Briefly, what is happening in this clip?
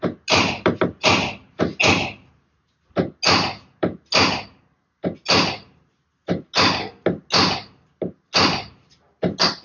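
Hammer striking a hand-held tapping tool set against a classic Ford Thunderbird's steel rear quarter panel.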